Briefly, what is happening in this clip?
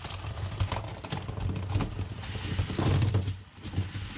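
Sand being scooped from plastic buckets and dumped into a partly drained plastic trash-can filter holding water: gritty pouring and splashing, with sharp knocks of bucket against bucket.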